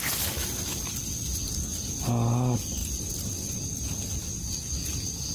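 Night insects trilling steadily in high, even tones. A little over two seconds in, a low voice gives one short hum, about half a second long.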